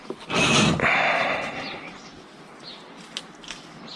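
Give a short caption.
Rope being pulled by hand through a small pulley to take up the slack.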